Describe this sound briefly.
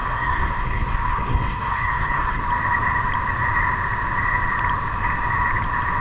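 Car driving along a road, picked up by a dashcam: low road rumble with a few soft bumps, under a steady high-pitched whine.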